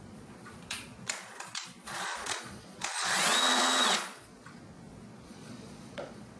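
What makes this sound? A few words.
drill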